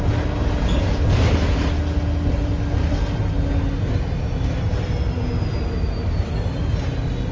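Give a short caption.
Interior of a 2008 Nova Bus LFS city bus under way: a steady drivetrain drone with a whine running through it, plus road noise.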